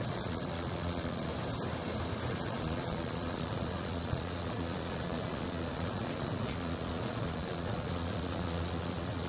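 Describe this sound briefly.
Tractor-driven peanut thresher running: the steady drone of the tractor engine turning the threshing drum by belt.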